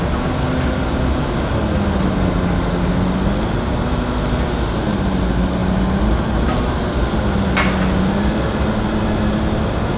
Cianjhen District, Kaohsiung - Construction Noise
Construction Noise, Sony PCM D50